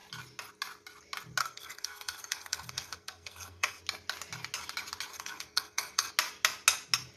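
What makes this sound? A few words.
spoon stirring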